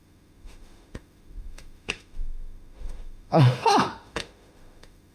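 A person's short breathy vocal sound, like a sigh, about three and a half seconds in, between a few faint clicks and taps, over a faint steady electrical hum.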